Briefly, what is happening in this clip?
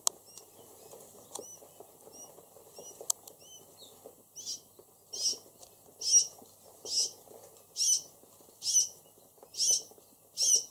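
Newly hatched quail chicks peeping: short, high, thin chirps.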